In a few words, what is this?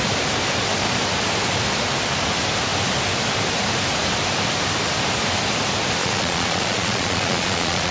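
mortar and pestle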